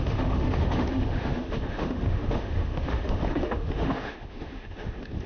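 Mountain bike riding fast down a rough, rooty trail: a steady rumble of tyres over dirt and roots with frequent clicks and knocks of the bike rattling, and wind buffeting the microphone. It eases a little about four seconds in.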